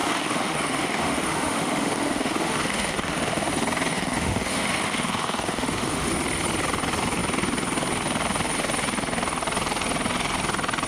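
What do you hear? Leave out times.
Airbus Helicopters EC120 Colibri, with its single Turbomeca Arrius turboshaft, running in a low hover close to the ground: loud, steady rotor and engine noise with a thin high-pitched turbine whine over it.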